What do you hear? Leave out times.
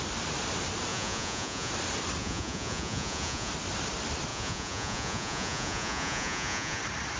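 A waterfall's steady rushing water, a loud even noise with no let-up.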